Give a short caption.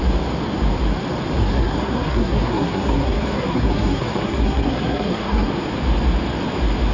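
Steady wash of surf on a sandy beach, with wind buffeting the microphone in irregular low rumbling gusts.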